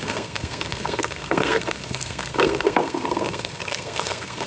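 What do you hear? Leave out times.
Bamboo fish traps knocked and shaken over a plastic bucket, with small catfish dropping out of them into the bucket: an irregular patter of sharp knocks and wet clicks.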